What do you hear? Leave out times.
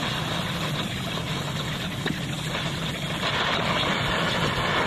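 Shop metalwork: a steady rushing noise, like a heating torch, with irregular metal knocks and bangs as a bent steel part is pried and hammered straight.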